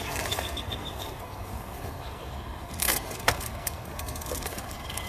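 Outdoor ambience with a steady low rumble. A small bird chirps a quick run of about six short high notes half a second in, and a loud brief rustle comes about three seconds in, followed by a couple of clicks.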